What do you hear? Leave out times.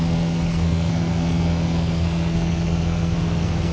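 Cessna 150's four-cylinder Continental O-200 engine and propeller running steadily in flight, a constant low drone.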